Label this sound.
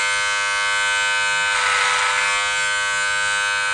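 hair clippers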